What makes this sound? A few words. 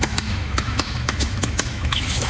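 car tyre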